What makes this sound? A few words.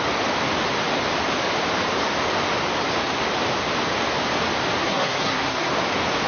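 waterfall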